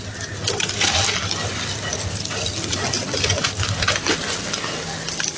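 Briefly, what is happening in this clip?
Dry, crumbly sand-cement lumps crushed and broken apart by hand: irregular gritty crunching and crackling with a few sharper cracks, and loose grit pattering down.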